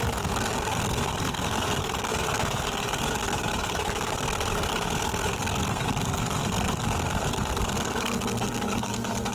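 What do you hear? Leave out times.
Quadcopter's four electric motors and propellers buzzing loud and close, heard from the camera mounted on the drone in flight.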